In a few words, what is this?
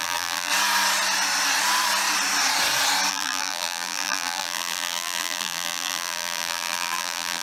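polisher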